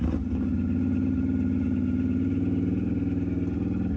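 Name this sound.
ATV engine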